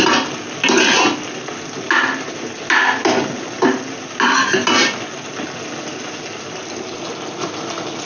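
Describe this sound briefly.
A spoon scraping and knocking irregularly against a metal pan as cooked rice is stirred into a paneer and vegetable masala, with the masala frying in a steady low sizzle underneath.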